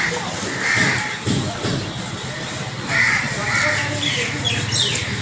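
Crows cawing several times, with quick falling chirps from smaller birds near the end.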